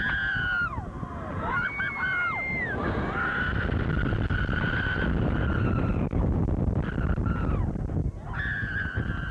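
People screaming on a roller coaster: several long held screams, some overlapping, each dropping in pitch as it tails off, over heavy wind rumble on the microphone.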